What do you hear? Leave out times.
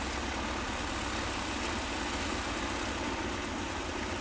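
Junkers Ju 52's three radial piston engines running steadily as the aircraft taxis.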